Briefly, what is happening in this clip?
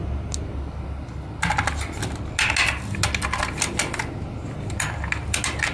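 Hard plastic toys being handled and turned over in the hands: scattered clicks, taps and light knocks in clusters, with quieter gaps between.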